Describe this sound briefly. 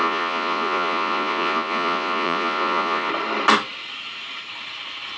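Shortwave reception from a National NC-121 receiver's speaker: a station's voice amid static while the set is tuned.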